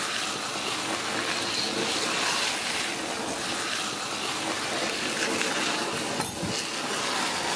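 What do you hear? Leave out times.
Metal utensil clinking and scraping against a steel wok, with scattered sharp clicks.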